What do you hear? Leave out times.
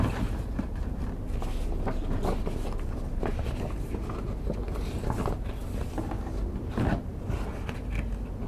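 Paper booklets and leaflets rustling as they are lifted and shuffled, with short irregular rustles and soft taps against the cardboard box.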